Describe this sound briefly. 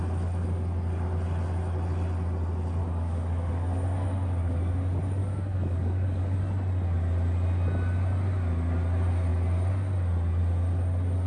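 Heavy excavator's large diesel engine working.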